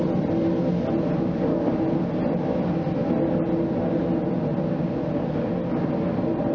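The River Don Engine, a Davy Brothers three-cylinder reversing steam engine, running at speed: a loud, steady mechanical rumble and hum with a fast, even pulsing beat from the cylinders and crank.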